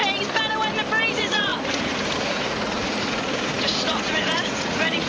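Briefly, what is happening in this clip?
On-the-water race ambience: steady wind and water noise under a low, steady engine hum, with short voice calls at intervals.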